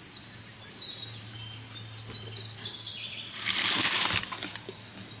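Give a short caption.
Small birds chirping now and then, with rustling and light clicking as clump foliage is handled over a plastic tray.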